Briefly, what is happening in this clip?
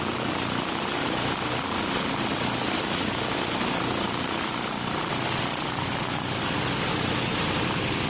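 Twin seven-cylinder radial engines of an Avro Anson running steadily at low power on the ground, propellers turning.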